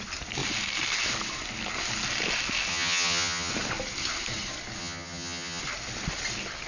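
Rustling of cassava stems and leaves as cassava plants are pulled up by hand, with soil breaking loose and a few light knocks.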